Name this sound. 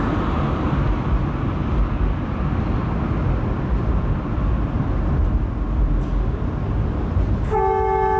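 trolley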